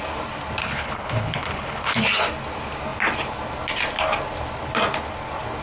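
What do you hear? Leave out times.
A spatula stirring seafood in a tomato sauce in a nonstick frying pan.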